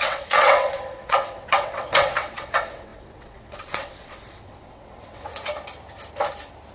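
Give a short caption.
Hand work reattaching tar paper to a wooden box blind: scattered knocks and clatter.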